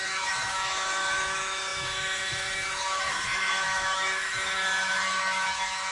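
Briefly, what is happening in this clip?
A tiny corded electric blower, a mini leaf blower fitted with a thin nozzle, running steadily with a buzzing motor whine as it blows air onto wet acrylic paint.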